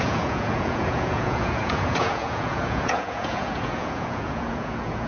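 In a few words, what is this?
skateboard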